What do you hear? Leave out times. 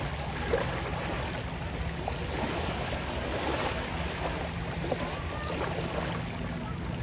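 Small waves lapping and breaking at the water's edge on a sandy beach.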